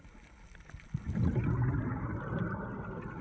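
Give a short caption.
Underwater sound through a dive camera's housing.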